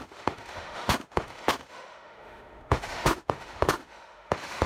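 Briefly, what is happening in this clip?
Semi-automatic pistol fired in quick pairs and short strings.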